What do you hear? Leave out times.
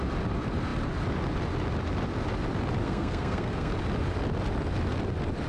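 Go-kart engine running steadily at speed, close to the onboard camera, with wind on the microphone.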